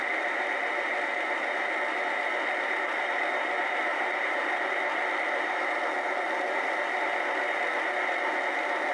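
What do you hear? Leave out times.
Steam locomotive sound from the QSI Titan decoder, played through the speaker of a Bachmann C-19 large-scale model as it runs on the bench: a steady hiss with no distinct beats.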